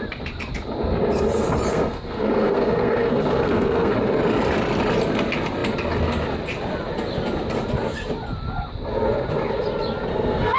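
Walk-behind petrol rotary lawnmower moving across the grass, a steady mechanical rumble and rattle. A brief high squeak comes near the end.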